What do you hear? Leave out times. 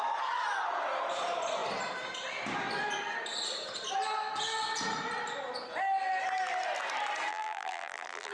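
Basketball being dribbled on a gym's hardwood floor, with the voices of players and spectators over it, echoing in a large hall.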